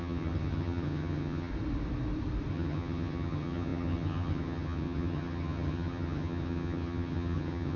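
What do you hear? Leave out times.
Steady in-flight cabin drone of a Boeing 757-200, from its Rolls-Royce RB211-535E4 turbofans and rushing airflow. There is a steady low hum under an even rush, with a faint high whine on top.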